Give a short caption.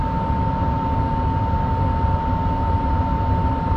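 New York City Subway 1 train (R62A cars) in the tunnel.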